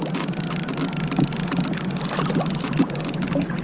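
Fishing reel being cranked to bring in a trolled line, with a run of small ticks, while water trickles and gurgles against the kayak's hull.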